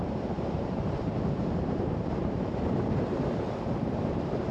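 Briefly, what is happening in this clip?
Steady road and wind noise of a moving car: an even, low rumble with no changes.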